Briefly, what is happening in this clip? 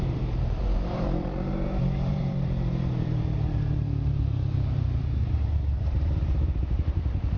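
Kawasaki Ninja 250's parallel-twin engine running under way, its pitch climbing and dropping repeatedly as the bike accelerates and shifts gears.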